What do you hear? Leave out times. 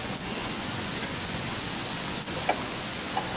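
Male long-tailed rosefinch (Uragus sibiricus) giving its call note.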